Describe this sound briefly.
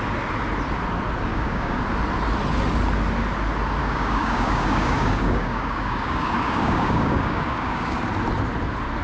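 Road traffic: a steady rumble of cars.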